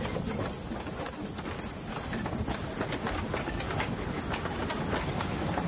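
Narrow-gauge steam locomotive and coach running past close by, with a steady clatter of wheels and exhaust. A short whistle toot sounds about five and a half seconds in.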